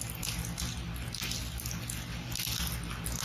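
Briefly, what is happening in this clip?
Wood fire crackling in a steel fire pit, a log burning on embers: irregular sharp pops and snaps over a low steady hum.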